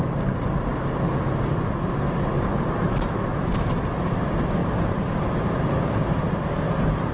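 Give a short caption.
SEAT Ibiza's 1.9 SDI diesel engine, turbocharged with a KKK BV43, heard from inside the cabin under hard acceleration.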